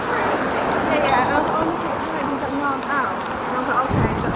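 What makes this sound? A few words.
crowd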